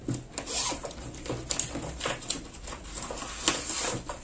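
Packaging and accessories being handled by hand: irregular rustling and light clicks as items are taken out of a box.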